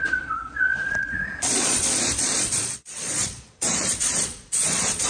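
A short, wavering whistled tune, then paint being sprayed in about four loud bursts of hiss, each a second or so long, with brief gaps between them.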